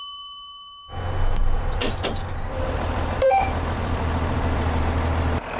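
A chime rings and fades away, then a school bus's two-way radio hisses with static over the low hum of the bus engine, with a click and a brief tone near three and a half seconds in.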